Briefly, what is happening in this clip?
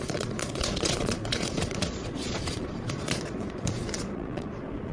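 Thin clear plastic packaging crinkling and tearing as it is handled and opened.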